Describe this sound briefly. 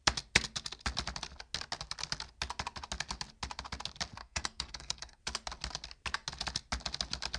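Rapid, continuous typing on a computer keyboard.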